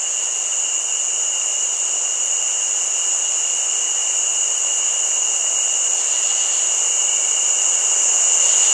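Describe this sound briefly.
Insect chorus: a steady high-pitched ringing drone in two pitches, slowly swelling.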